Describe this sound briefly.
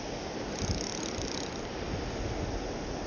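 Wind buffeting the microphone over steady surf wash on the shore, with several short spells of high whirring from a spinning reel being cranked.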